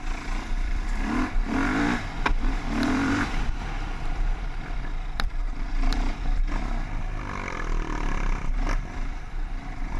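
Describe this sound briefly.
Enduro dirt bike's engine running and revving up and down as it is ridden over a rocky trail, heard from a camera mounted on the bike, with a constant low rumble and many sharp knocks from the bike hitting rocks.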